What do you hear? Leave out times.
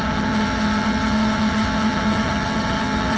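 Electric motor and propeller of a Dynam Hawk Sky RC plane whining steadily in flight, heard from a camera mounted on the plane, over a rush of wind.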